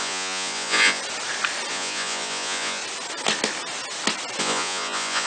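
Irregular light clicks and taps as fingers handle the plastic parts inside an opened ozone generator, one sharper click about half a second in and a cluster of smaller ones near the end, over a steady hiss.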